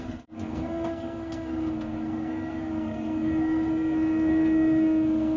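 Cat 309 excavator's diesel engine and hydraulics working under load, a steady droning hum, with a brief dropout about half a second in.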